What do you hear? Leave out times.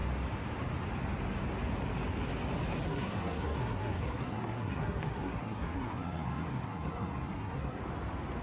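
Road traffic on a city street: a steady wash of passing cars.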